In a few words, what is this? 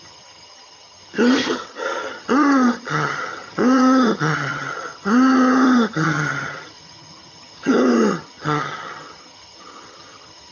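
human voice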